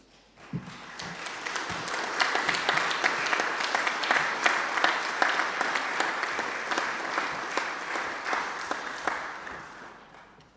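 Congregation applauding, starting about half a second in, building quickly, then fading out near the end.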